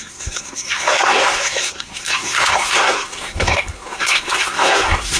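Water splashing and sloshing in irregular bursts as dishes and vegetables are washed by hand in a shallow pool, with a few dull knocks.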